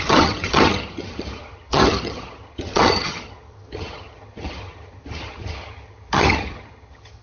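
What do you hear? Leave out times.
Gunshots from a compensated Glock 43X 9 mm pistol fired in fast strings.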